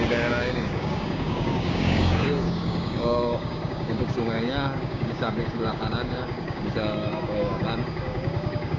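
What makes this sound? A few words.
motorcycle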